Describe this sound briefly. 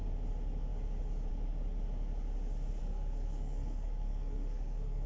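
A KMB bus running steadily on route, heard from inside the cabin: a constant low rumble of engine and road noise with a faint steady hum, and no change in pace.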